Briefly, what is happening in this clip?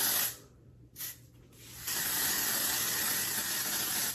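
Sally Hansen Airbrush Legs aerosol spray-tan can hissing as it sprays onto skin in two bursts.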